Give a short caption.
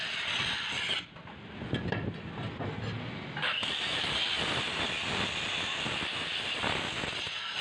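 Angle grinder with an abrasive disc grinding down weld beads on a steel bar.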